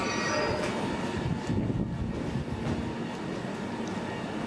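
A train running through the station: a steady low rumble with a faint, thin whine above it.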